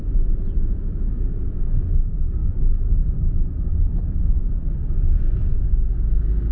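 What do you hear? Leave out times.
Steady engine and road rumble of a moving vehicle, heard from inside the cab.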